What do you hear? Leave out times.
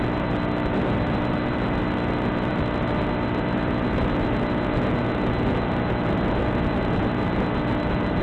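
Electric motor and pusher propeller of a Stratosurfer RC plane running at a steady cruise throttle, a constant drone with fixed tones, mixed with wind. It comes through the plane's low-fidelity onboard FPV audio.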